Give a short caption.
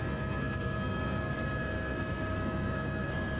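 Helicopter heard from inside its cabin in steady cruising flight: the engine and rotor make a constant drone, with a steady high turbine whine over it.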